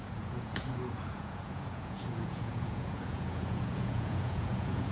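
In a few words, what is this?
cricket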